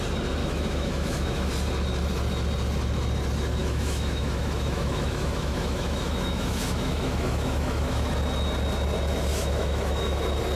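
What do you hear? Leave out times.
Diesel-hauled train running with a steady low, pulsing rumble and a few sharp clicks.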